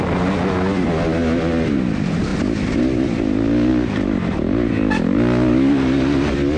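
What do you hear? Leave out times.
Dirt bike engine heard from on the bike, revving up and down over and over as the rider accelerates, shifts and rolls off along the track.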